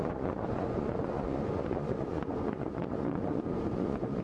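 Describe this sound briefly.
Wind buffeting the microphone on a moving boat, over the steady drone of the boat's motor.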